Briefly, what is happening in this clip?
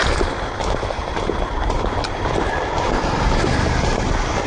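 Footsteps of a person walking, heard as faint irregular ticks.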